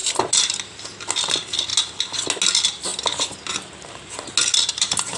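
Garlic cloves knocking and rattling inside a silicone garlic-peeler tube as it is rolled and rubbed hard against a plastic bowl, giving quick, irregular clicks and knocks.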